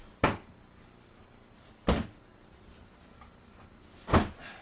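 Hard plastic rifle case being handled: three sharp clacks, roughly two seconds apart.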